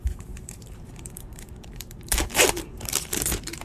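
Trading-card pack wrapper being handled and torn open: a few soft rustles, then two bursts of loud crinkling and tearing a little past halfway.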